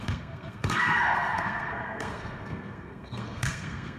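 Volleyball being struck and bouncing on a hard court floor: three sharp thuds in a big echoing hall, the loudest near the end, with a high squeal ringing and fading for about a second and a half after the second thud.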